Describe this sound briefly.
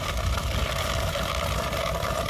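Aluminium kick scooter's wheels rolling over asphalt, with light clicks and rattles over the rough surface.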